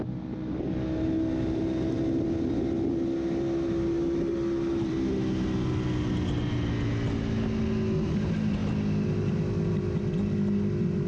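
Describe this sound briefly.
Aprilia sport bike's engine pulling hard at high speed, heard from the rider's seat with heavy wind noise. The engine note holds steady.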